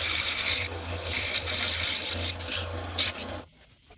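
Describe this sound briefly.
DeWalt scroll saw running, its blade cutting through a wooden sheet.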